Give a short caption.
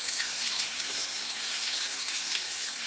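Floured chicken wings deep-frying in a wok of hot oil.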